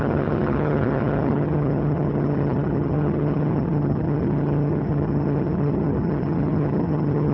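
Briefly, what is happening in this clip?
Weight-shift microlight trike's two-stroke engine running under a heavy rush of wind over the microphone.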